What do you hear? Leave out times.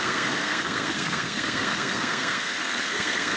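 Four Pyroshine GF01 ground fountain fireworks spraying sparks.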